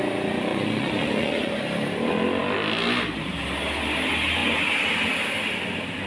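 Road traffic passing close by: motorcycle engines with shifting pitch, then a Hino FM 260 dump truck's diesel engine going past at about three to five seconds in, with a deep engine note, before the sound eases off near the end.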